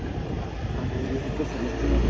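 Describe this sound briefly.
Motor scooter being ridden.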